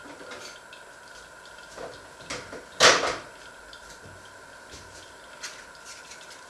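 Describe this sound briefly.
Scattered light knocks and clicks of hands working at a kitchen counter as toast is taken from a pop-up toaster, laid on a wooden board and a plastic cream-cheese tub is handled.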